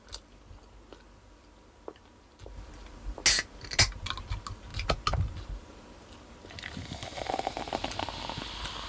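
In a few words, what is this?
pouring soda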